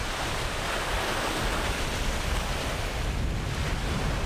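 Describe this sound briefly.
Gulf of Mexico surf washing in steadily, with wind buffeting the microphone as a heavy low rumble.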